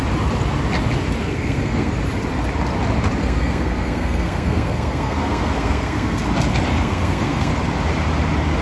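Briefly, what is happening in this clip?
Steady low rumble of road traffic passing over a city bridge.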